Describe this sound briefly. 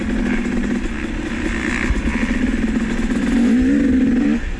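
Motocross dirt bike engine revving hard, its pitch climbing and dropping again and again as the rider twists the throttle and shifts through the gears, with wind rumbling on the helmet microphone.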